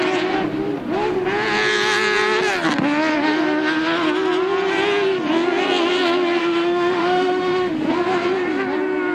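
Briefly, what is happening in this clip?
UTV race engines running hard at high revs, the pitch wavering and dipping briefly several times before climbing again.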